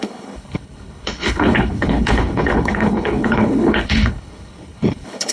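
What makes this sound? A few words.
marble run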